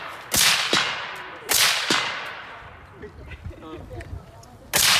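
Three rifle shots from an AR-style rifle, the first two about a second apart and the third a few seconds later near the end, each ringing out with a long fading echo.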